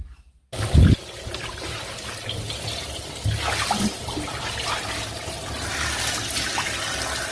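Bath tap running into an empty bathtub, water splashing on the tub floor and over a hand held in the stream. It starts under a second in, with a short loud thump just after.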